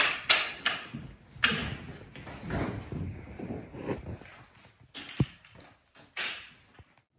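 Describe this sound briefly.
Footsteps scrambling over loose limestone rubble in a mine.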